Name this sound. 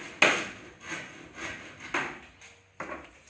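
hammer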